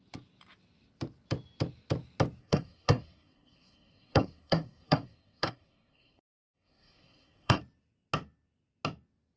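Hammer striking a nail through the sheath material into a wooden plank, punching the hole for an eyelet. About sixteen sharp blows in three runs: quick at first, about three a second, then slower and more spaced out near the end.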